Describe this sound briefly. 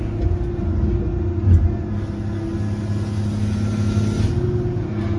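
Tigercat 822 feller buncher's diesel engine and hydraulics running steadily, heard from inside the cab.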